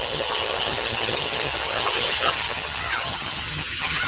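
Water gushing out of a corrugated irrigation pipe into a shallow field channel, rushing and splashing steadily around the bodies of people sitting in it.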